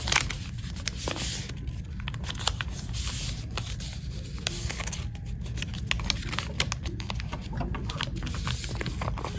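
Sheet of paper being folded and creased by hand on a wooden desk: light, irregular rustles and crinkles as the corners are pressed into the centre and the sheet is folded in half.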